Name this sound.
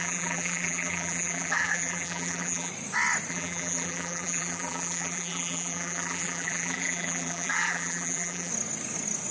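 bird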